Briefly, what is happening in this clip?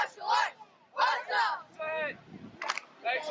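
A group of martial arts students shouting in unison during a form.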